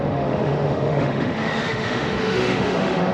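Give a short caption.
Loud, steady rumble of traffic crossing the open steel-grate deck of the bridge overhead. It starts suddenly and hums on throughout.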